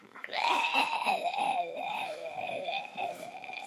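A woman making one long raspy, wavering vocal sound, not words, starting about half a second in and lasting about three seconds.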